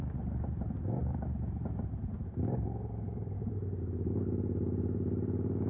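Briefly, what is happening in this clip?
Yamaha MT-07's parallel-twin engine, with the dB killer removed from its exhaust, running under way. It holds steady for long stretches and revs up several times, with sharp breaks and drops in pitch between, as at gear changes.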